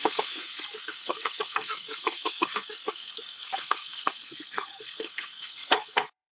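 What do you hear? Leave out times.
Chopped onions, peppers and leeks sizzling in oil in a nonstick pan while a spatula stirs them, with many quick clicks and scrapes of the spatula against the pan.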